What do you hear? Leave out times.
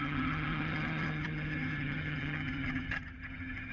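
Honda Hornet motorcycle engine riding at low speed.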